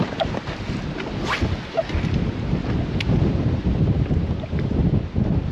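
Strong wind buffeting the microphone on an open boat deck, a steady rough rumble, with water chop and a few faint clicks.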